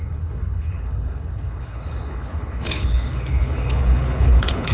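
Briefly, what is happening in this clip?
Birds chirping faintly over a steady low rumble.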